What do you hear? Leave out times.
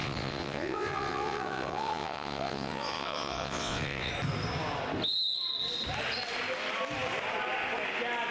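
Basketball dribbling on a hardwood gym floor with short sneaker squeaks, and spectators shouting and cheering in the echoing gym.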